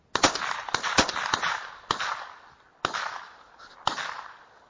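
Several shotgun shots fired in quick succession, about a second apart, each fading in a short echo.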